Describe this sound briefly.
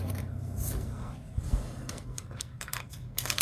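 Foil trading-card pack wrapper being torn open and crinkled.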